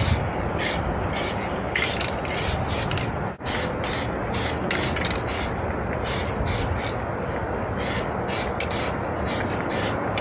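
Hand rubbing with quick, uneven rasping strokes, as if working the lower edge of a pickup's rocker panel, over a steady background hiss.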